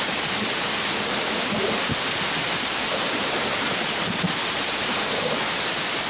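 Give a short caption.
Water-jet cutting machine's high-pressure jet hissing, a steady loud hiss.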